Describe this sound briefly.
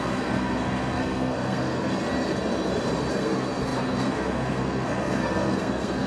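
Freight train tank cars rolling past close by: a steady, loud noise of steel wheels running on the rails.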